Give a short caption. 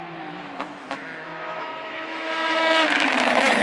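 Gibson V8-engined LMP2 prototypes racing past.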